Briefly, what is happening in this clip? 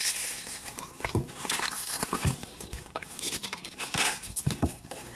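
Toy packaging being torn open by hand, with cardboard tearing and wrappers crinkling in a busy run of crackles and sharp clicks.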